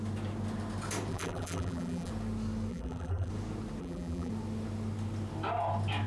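Schindler hydraulic elevator running as the car travels up, with a steady low hum from the pump motor. A few sharp clicks come a little over half a second in, and louder clattering comes near the end as the car reaches the landing.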